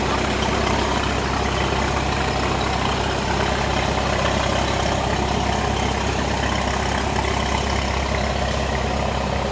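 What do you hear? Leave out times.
Vintage Allis-Chalmers tractor engine idling steadily.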